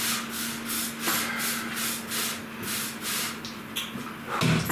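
Rhythmic scrubbing in a kitchen sink, about three strokes a second, fading out after about three seconds; a single loud knock near the end, as of an object set down on the counter.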